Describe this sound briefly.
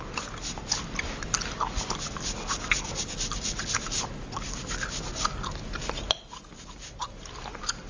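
Bubblegum chewed and cracked close to the microphone, giving irregular sharp snapping pops, over the scratchy rubbing of a cotton pad scrubbing along the scalp and through the hair.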